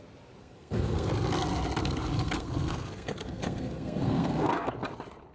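Skateboard wheels rolling over rough asphalt close by: a loud rumble with small clicks from cracks and grit, starting suddenly about a second in, swelling as the board passes and then fading.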